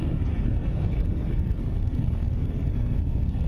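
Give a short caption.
Steady low rumble of a Shinkansen bullet train running at speed, heard from inside the passenger car.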